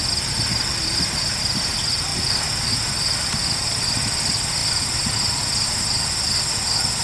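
Field insects chirring: a steady, fast-pulsing high drone. Faint hoofbeats of a cantering horse sound in the first second or so.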